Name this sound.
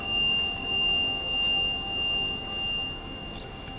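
tone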